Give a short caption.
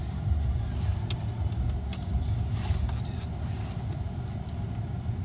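Car engine running at a standstill, heard from inside the cabin as a low, steady rumble, with a few faint clicks over it.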